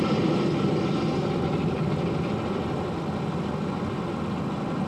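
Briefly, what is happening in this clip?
A steam-hauled passenger train running past at speed: a steady, loud rumble of the coaches rolling on the rails behind the locomotive.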